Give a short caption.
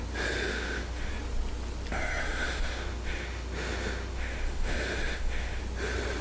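A person blowing on a hot mouthful of noodles held on chopsticks, in a series of short puffs of breath, to cool it before eating.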